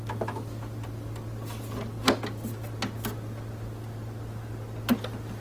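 Plastic scanner lid of an HP multifunction printer being lowered and shut over the glass: a few light clicks, then the loudest click about two seconds in, a couple of smaller ones, and another sharp click about four and a half seconds in, over a steady low hum.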